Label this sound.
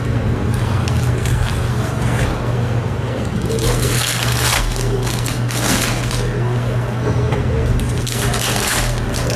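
card pack wrapper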